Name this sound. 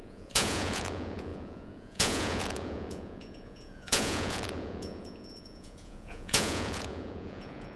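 pistol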